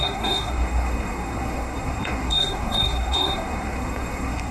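Daktronics All Sport 5000 control console's keypad beeper giving short high beeps as its keys are pressed: two beeps right at the start, a light click, then three beeps in quick succession about two and a half seconds in.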